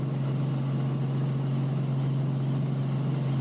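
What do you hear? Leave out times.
Light helicopter's engine and rotor running steadily, heard from inside the cabin: a loud, even drone built on a strong low hum.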